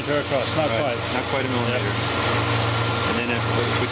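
Seawater rushing through a fine-mesh tuna-egg collecting net, a steady hiss, over a constant low machine hum. Faint voices are heard in the first second.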